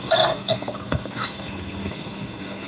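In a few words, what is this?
handling noise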